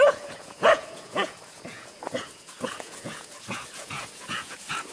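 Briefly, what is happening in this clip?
Dogs barking repeatedly in quick, short barks that come thick for most of the stretch.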